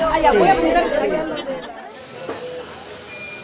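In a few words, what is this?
crowd chatter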